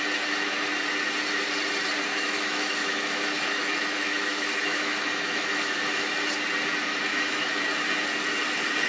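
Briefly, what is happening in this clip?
Small metal lathe (TL250V) running with a 13 mm drill bit cutting into a spinning aluminium block.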